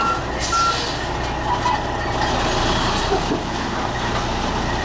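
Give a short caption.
Semi truck's diesel engine running as the rig backs up.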